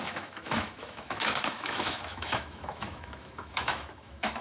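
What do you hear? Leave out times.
Someone eating a fast-food chicken burger close to the microphone.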